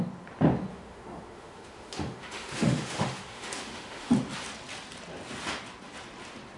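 Sneakers stepping and being set down on a carpeted floor: a series of short, irregularly spaced thumps, about seven of them, as the feet shift and one foot lifts and comes back down.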